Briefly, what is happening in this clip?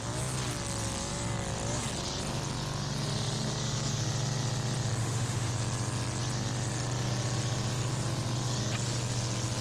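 String trimmer running at speed, its spinning line cutting grass and dirt along a sidewalk edge.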